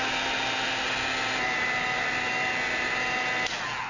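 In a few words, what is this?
heat gun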